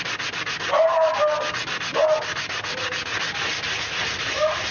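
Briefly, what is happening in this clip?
Sanding block rubbed rapidly back and forth over a cured Bondo body-filler patch on a golf cart's metal panel, wet sanding under running water: a fast, even rasping.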